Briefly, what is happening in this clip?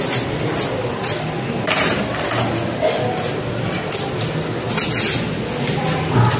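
Light handling of card and paper cut-outs on a tabletop: scattered soft clicks and rustles.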